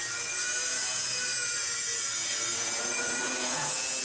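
WLtoys V988 Power Star 2 micro RC helicopter's electric motors and spinning rotors in flight: a steady high-pitched whine that rises and falls slightly in pitch as the throttle changes.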